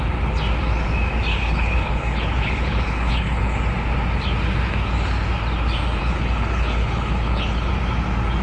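Outdoor ambience: a steady low rumble with short, scattered bird chirps over it.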